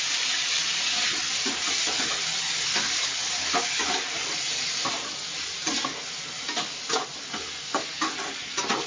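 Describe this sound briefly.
Pieces of boiled pork intestine hitting hot oil in a pan and sizzling.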